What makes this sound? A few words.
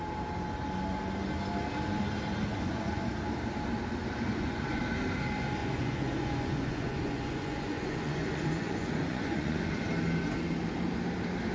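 electric train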